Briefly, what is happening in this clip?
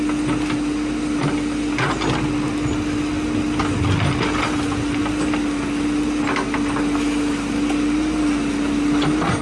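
Caterpillar backhoe loader's diesel engine running steadily with a constant hum while the backhoe digs a creek bed.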